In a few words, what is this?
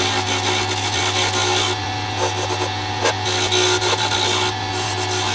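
wood lathe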